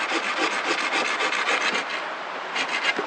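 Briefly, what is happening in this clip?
A blade working a wooden stick.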